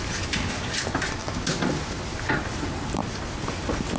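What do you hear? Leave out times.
A litter of four-week-old golden retriever puppies wrestling in a pile: irregular scuffles, knocks and claw clicks and patter on a smooth floor, a few sharper clicks standing out now and then.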